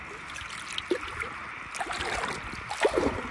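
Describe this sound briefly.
River water running steadily over stones.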